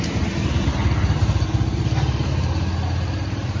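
A motor running steadily close by, a low rumble with a fast, even pulse.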